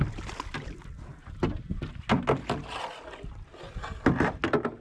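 Splashing and knocking against a small fishing boat in several irregular bursts as a lively zander is landed.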